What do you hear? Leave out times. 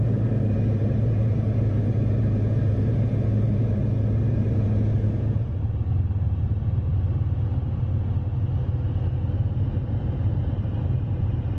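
FK14 Polaris light aircraft's engine and propeller running at a steady drone, heard on board with a strong low hum.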